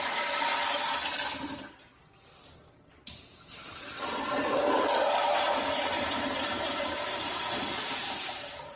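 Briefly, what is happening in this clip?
Commercial tankless toilet flushing.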